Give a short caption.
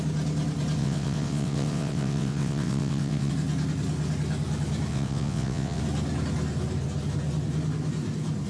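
Chevrolet 327 small-block V8 with an Edelbrock carburetor idling steadily.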